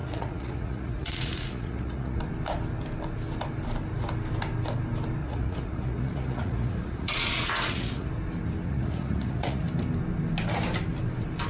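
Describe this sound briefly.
Screws being undone from a speaker's casing: scattered small clicks, with a few brief rattles of loose parts.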